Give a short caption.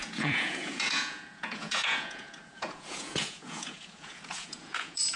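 Metal hand tools working bolts on an ATV bumper bracket.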